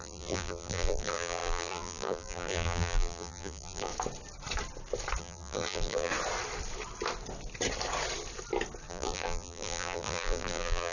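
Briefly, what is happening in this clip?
A hand squeezing and tossing raw chicken pieces coated in flour and spices in a metal bowl: irregular wet squishing with short knocks against the bowl.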